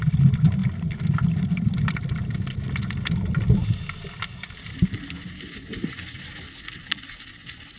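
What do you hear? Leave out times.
Muffled underwater sound heard through a camera housing.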